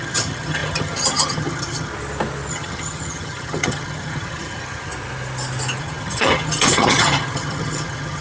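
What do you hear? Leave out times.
Clinks and knocks as smoked carp are lifted out of a wooden smokehouse, over a steady low hum. The clicks are scattered.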